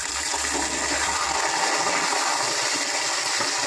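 Shallots, garlic and drumstick pieces sizzling steadily in hot sesame oil in a pot.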